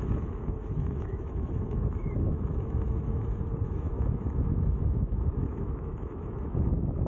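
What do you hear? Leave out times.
Steady, loud wind rumble on the microphone from riding a KingSong S22 electric unicycle at speed.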